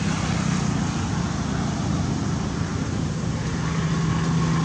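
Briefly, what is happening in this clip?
A motor vehicle engine running near the road, a steady low hum that slowly grows louder as it comes closer.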